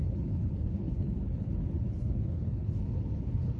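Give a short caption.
Steady low roar of a passenger jet's engines and airflow, heard inside the cabin, with a faint steady hum above it.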